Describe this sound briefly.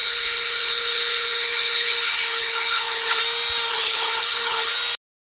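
Dremel rotary grinding tool switched on with a click, spinning up into a steady high whine as it carves wood, its pitch wavering slightly under load.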